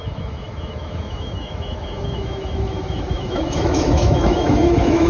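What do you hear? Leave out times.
Transperth electric suburban train approaching and running past close by.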